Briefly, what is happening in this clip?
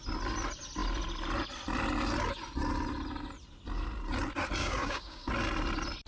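A run of animal sounds.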